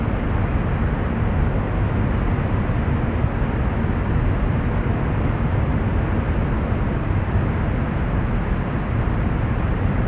Mannesmannufer, Düsseldorf, Deutschland - Düsseldorf, KIT, exhibition hall, center
Inside the KIT exhibition hall in the center. The sound of the traffic underneath the long reverbing hall.
This recording is part of the intermedia sound art exhibition project - sonic states
soundmap nrw - sonic states, social ambiences, art places and topographic field recordings
22 November 2012, ~13:00